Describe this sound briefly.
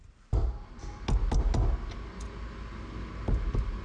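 Small hammer tapping the reverse lockout pin into the shift cable of a Subaru STI shifter linkage: a long run of sharp metal taps.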